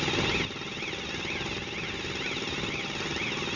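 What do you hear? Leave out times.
Bridge girder launcher's power unit running steadily as the launcher travels forward.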